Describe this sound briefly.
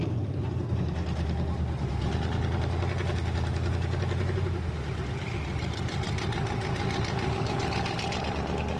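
A full-size van's engine revving hard under load, its pitch climbing and falling in surges.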